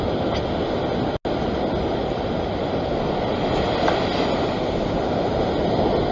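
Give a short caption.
Surf breaking and washing over a rock ledge, a steady rush of sea water, with wind buffeting the microphone.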